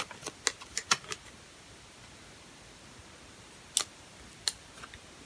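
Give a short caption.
Light clicks and clacks of the hard black parts of a small MiniRizer laptop riser being handled.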